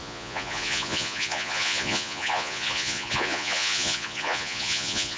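Water poured from above onto the ashes of a burnt-out campfire, dousing it and splashing and spattering on the ash and ground, starting about half a second in.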